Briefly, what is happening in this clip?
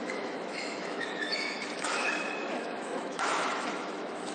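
Badminton rally: sharp racket hits on the shuttlecock.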